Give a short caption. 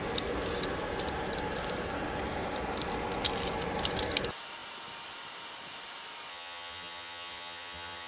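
Steady background hiss with irregular small crackles and clicks as black silicone self-fusing tape is stretched and wrapped around a coax lightning arrester.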